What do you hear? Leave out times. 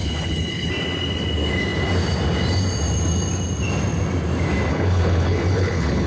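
New York City subway train running on the elevated steel structure of the IRT White Plains Road Line, its wheels squealing at several high pitches over a heavy rumble.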